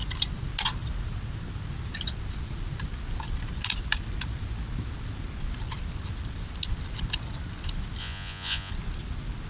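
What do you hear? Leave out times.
Small steel parts of a mortise door lock clicking and tapping as they are handled and fitted back into the lock case.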